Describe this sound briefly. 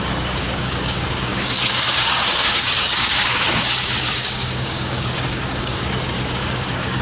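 Wood-processing machinery running.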